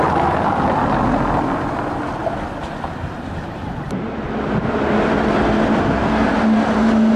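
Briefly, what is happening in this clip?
Street traffic noise, with cars driving past that swell and fade.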